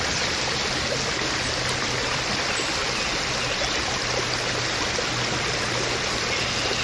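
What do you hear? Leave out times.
Steady, even rushing of running water, with no distinct duck calls or splashes standing out.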